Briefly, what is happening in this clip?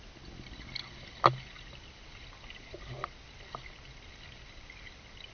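Scuba diver breathing underwater through a regulator.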